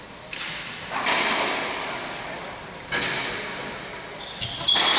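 Racquetball rally: about four sharp cracks of the ball off racquet and walls, each ringing on in the enclosed court, the loudest about a second in and near the end.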